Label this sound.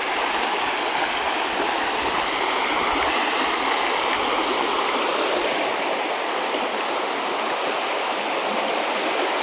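stream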